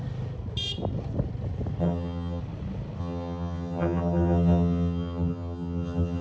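Motorcycle engine running with a steady low hum, with a brief shrill squeak about a second in and voices from about four seconds in.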